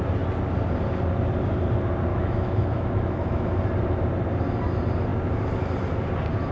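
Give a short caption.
Steady low engine drone of the ferry Powell River Queen, heard from inside its passenger lounge.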